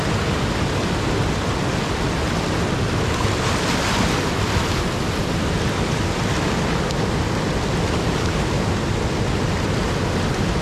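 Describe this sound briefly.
Flowing river water rushing steadily, swelling briefly a few times.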